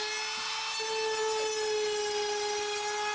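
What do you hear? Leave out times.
Compact electric trim router running at full speed, a steady high whine with many overtones as it cuts a channel into the shield face.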